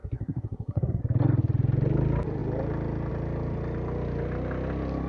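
Motorcycle engine heard from the rider's seat while riding. It starts as low, even firing pulses, gets louder about a second in, and then settles into a steady run. There is one sharp click near the middle.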